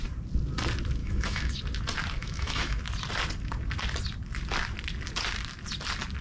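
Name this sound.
footsteps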